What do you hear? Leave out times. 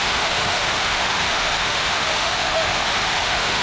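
Small waterfall on a rocky stream, water splashing steadily down the rocks into a shallow pool: an even hiss with little low rumble.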